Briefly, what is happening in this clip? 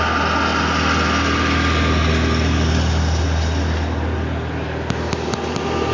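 Vehicle engine idling steadily.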